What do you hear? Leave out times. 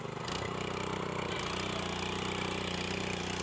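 R777 power tiller's 245 cc engine running.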